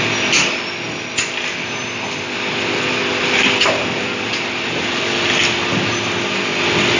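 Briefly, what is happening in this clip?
Automatic juice filling machine running: a steady motor hum.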